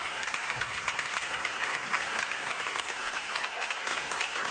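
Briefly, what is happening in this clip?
Audience applauding: sustained, dense clapping at an even level.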